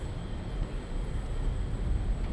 Fengyuan Station, Fengyuan District - At the station platform
At the station platform, Escalator, Station Message Broadcast, The train arrives